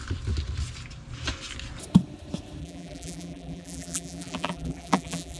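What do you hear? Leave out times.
Hickory hammer handle being hand-sanded with a green sanding pad.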